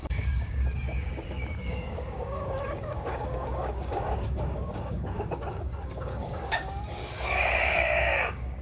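Backyard chickens clucking on and off. A few sharp taps come near the start, and one louder, harsher call about seven seconds in lasts about a second.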